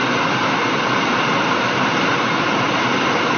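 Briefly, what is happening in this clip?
6FT-PA soybean grits milling machine running: a steady mechanical din with faint whining tones.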